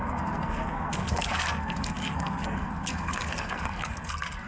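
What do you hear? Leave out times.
A black crappie being swished back and forth in lake water to rinse the mud off it: light splashing and trickling, with a few sharper splashes.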